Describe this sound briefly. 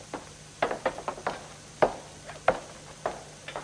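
A series of about a dozen short, sharp knocks and clicks at irregular intervals.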